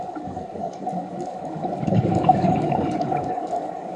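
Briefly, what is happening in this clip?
Scuba diver breathing through a regulator underwater.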